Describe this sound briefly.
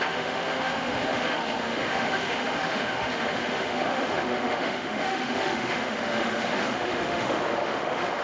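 Twin-turbine rescue helicopter in flight, moving away: steady rotor noise under a high, constant turbine whine.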